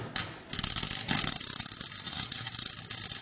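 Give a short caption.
MIG welder arc crackling as bracing is welded into a car's bare steel shell.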